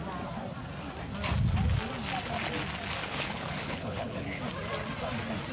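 Indistinct murmur of many people talking at once, with no single clear voice, and a brief low rumble about a second in.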